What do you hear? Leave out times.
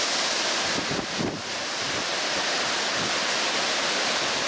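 Sea surf breaking and washing ashore in a steady rushing noise, with wind buffeting the microphone in a few gusts late on.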